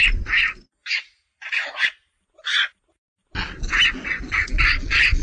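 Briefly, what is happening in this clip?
Macaque calls.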